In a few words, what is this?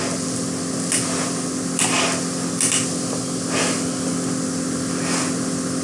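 computer mouse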